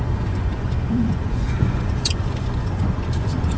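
Steady low rumble of a car driving, heard from inside the cabin, with a faint click about two seconds in.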